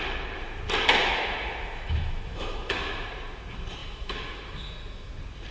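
Squash rally: the ball struck by rackets and hitting the court walls, about five sharp cracks a second or so apart, each with a ringing echo off the court walls, the loudest just after half a second in.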